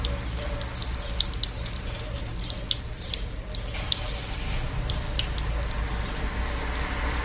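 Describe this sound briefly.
A cat lapping water from a thin stream at a tap: a long run of small wet clicks from its tongue, over a steady low rumble.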